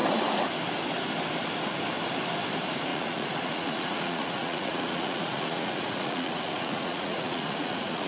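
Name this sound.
river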